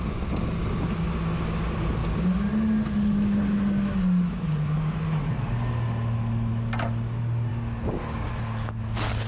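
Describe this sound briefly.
Rear-loader garbage truck's engine running as the truck drives, its pitch rising and falling several times as it speeds up and slows, with road and wind noise.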